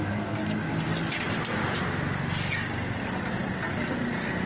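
Jalebi frying in hot oil in a wide karahi: a steady sizzling hiss with scattered crackles, over a low background rumble.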